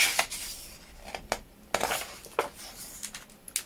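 A page of a hardback book being turned by hand on a table: soft paper rustling with a few light, irregular flicks and taps of the leaf.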